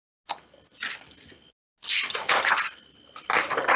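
A picture book being handled and opened: a couple of faint clicks, then two short bursts of rustling cover and pages with a sharp knock, about two seconds in and near the end.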